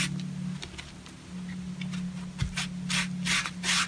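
A tissue rubbing glitter paste over the raised pattern of an embossed card: soft, dry swishing strokes, sparse at first and coming about three to four a second near the end, over a faint steady low hum.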